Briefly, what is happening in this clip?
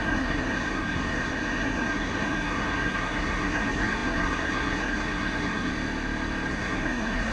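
ATV engine running steadily at an even trail speed, heard from the machine itself.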